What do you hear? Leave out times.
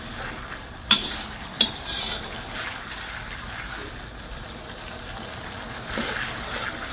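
Ground chilli paste sizzling and bubbling in a stainless steel wok while a metal spoon stirs and scrapes through it, with a few sharp clinks of the spoon against the wok. The paste is being fried with a little water until the chilli is fully cooked.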